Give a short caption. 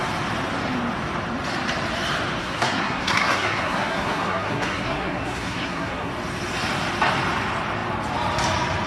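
Ice hockey play in a rink: a steady wash of skating and arena noise with faint voices, broken by a few sharp clacks of sticks and puck.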